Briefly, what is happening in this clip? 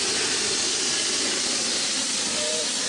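Loud, steady hiss of escaping steam from steam locomotives, as a GWR large prairie tank engine passes with its coaches beside a standing Andrew Barclay saddle tank.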